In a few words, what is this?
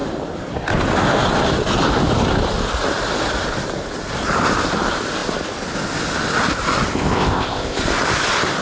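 skiing on snow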